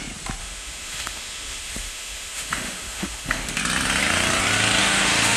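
A few light cracks and rustles, then, a little past halfway, a two-stroke chainsaw comes in and keeps running at a steady, even engine note.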